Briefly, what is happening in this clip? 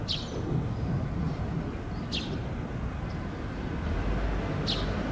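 A bird calling.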